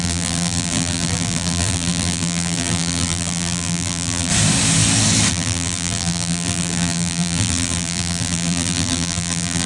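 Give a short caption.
Sheep-shearing machine running steadily: the electric overhead drive and the handpiece cutter working through the fleece, a constant mechanical drone with a hiss above it.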